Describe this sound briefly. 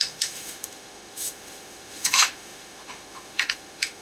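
Ratcheting hand pipe threader cutting threads onto a steel well pipe: a handful of sharp, irregular metallic clicks from the ratchet as the handle is worked.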